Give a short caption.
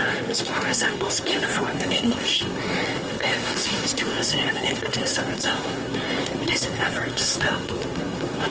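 A person whispering, reading a book aloud in a soft ASMR whisper with sharp sibilant hisses.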